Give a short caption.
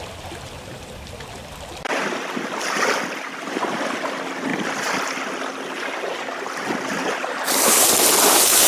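Small waves washing onto a rocky shore.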